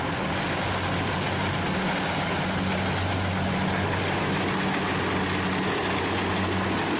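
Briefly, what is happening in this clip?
Kubota DC70 rice combine harvesters running while cutting, a loud steady mechanical din from their diesel engines and threshing machinery.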